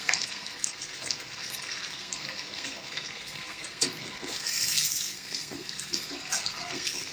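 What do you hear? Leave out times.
Cheese corn balls deep-frying in hot oil in a steel kadai: a steady sizzling hiss, with clicks and scrapes of a metal slotted spoon against the pan.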